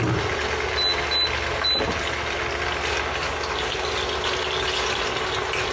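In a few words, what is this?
frying pan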